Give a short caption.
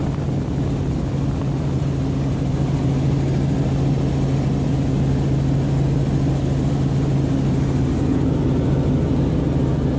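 Helicopter in flight heard from inside the cabin: a loud, steady drone of engine and rotor.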